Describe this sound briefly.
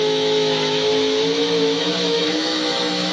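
Pickup truck's engine held at high revs under heavy load as it drags a weighted pulling sled.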